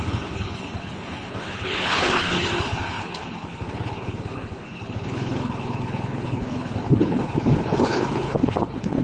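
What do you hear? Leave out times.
Motorbike engine running steadily on the move.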